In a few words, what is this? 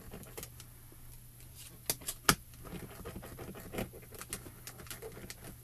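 stamping tool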